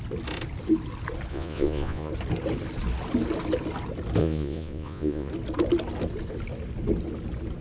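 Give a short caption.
Small waves slapping and washing against the hull of a drifting bass boat, over a steady low rumble, with scattered sharp knocks on the boat.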